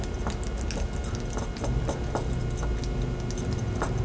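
A silicone spatula stirring mayonnaise and harissa in a small glass bowl: soft scraping with irregular light clicks as it knocks against the glass.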